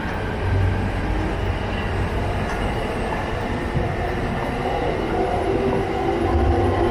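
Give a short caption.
Electric commuter train running on the tracks close by, its motors whining in several tones that slowly rise in pitch as it gathers speed, over a steady low rumble.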